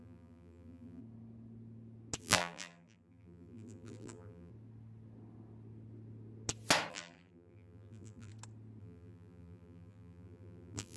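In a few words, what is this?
air rifle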